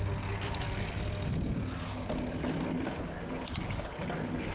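Mountain bike rolling along an asphalt street: steady tyre and wind noise with a low engine hum from a motor vehicle, and a few sharp clicks from the bike, one clearest near the end.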